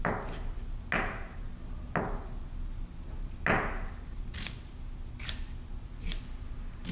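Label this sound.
knife chopping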